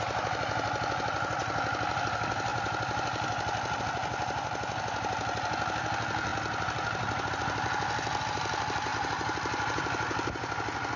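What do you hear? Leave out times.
Two-wheel power tiller's single-cylinder diesel engine running steadily under load while its rotary tiller churns through the soil.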